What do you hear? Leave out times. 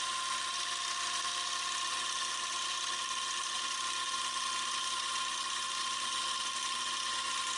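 Mini lathe running with its steel headstock gears, a steady mechanical whine with gear noise, while the carriage is fed slowly by the lead screw.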